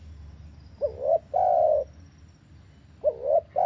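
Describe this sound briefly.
Spotted dove cooing.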